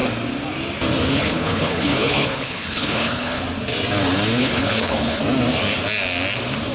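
Several motoball motorcycles revving up and down at once, their engine notes rising and falling over one another, with short bursts of hiss about four and a half and six seconds in.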